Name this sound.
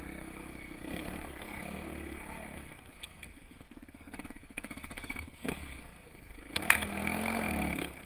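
dirt bike engine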